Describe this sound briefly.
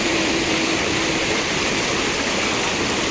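Steady rushing of a river flowing over rocks.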